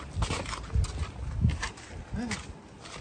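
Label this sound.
footsteps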